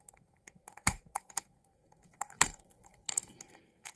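Sharp plastic clicks and snaps from a speedcube's centre cap being prised off, the loudest snap about two and a half seconds in, then a quick run of small clicks near the end.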